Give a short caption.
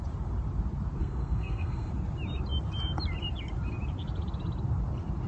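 Small birds chirping in short, scattered calls over a low steady rumble.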